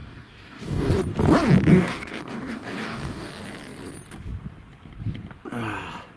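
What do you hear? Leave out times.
Wind gusting across the microphone with an uneven rumble.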